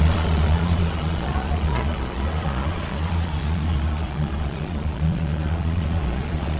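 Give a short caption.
Steady low rumble of a car driving: engine and road noise.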